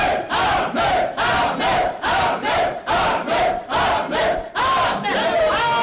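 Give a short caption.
Loud, fervent shouted prayer from a man and a woman, their voices strained.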